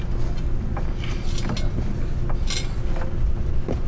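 A few light, scattered metallic clinks and taps over a steady low hum.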